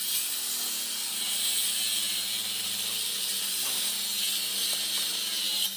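Maktec circular saw cutting across a thick wooden slab: the motor runs steadily under load with a high hiss of blade in wood. The cut ends and the saw stops abruptly about a second before the end.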